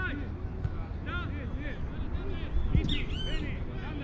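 Birds chirping in many quick, short calls, loudest a little past halfway, over faint distant voices and a low background hum.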